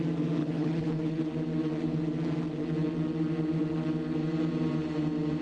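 Small engine running steadily at one constant high speed, a loud even hum with no change in pitch.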